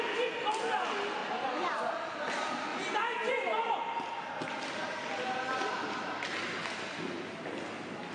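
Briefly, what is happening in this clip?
Inline hockey play on a wooden court: irregular clacks and thuds of hockey sticks and skates on the floor and knocks against the rink boards, scattered through the whole stretch.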